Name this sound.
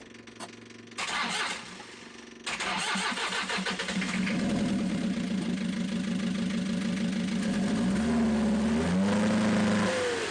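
diesel engine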